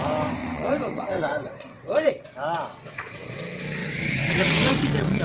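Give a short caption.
Men talking, while a motor vehicle drives past on the dirt road.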